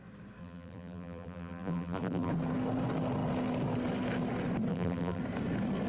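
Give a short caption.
Kobelco SK75 mini excavator's diesel engine running under load while it digs into a dirt pile, with a few knocks from the bucket working the soil.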